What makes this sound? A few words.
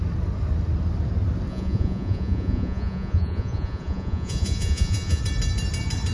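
crossing bell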